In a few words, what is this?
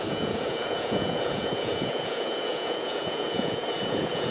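hydraulic pump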